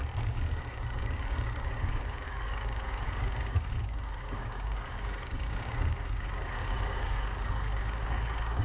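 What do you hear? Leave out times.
Gravel bike rolling down a dirt single track: tyres running over the dirt with small rattles and clicks from the bike, under heavy wind buffeting on the action camera's microphone.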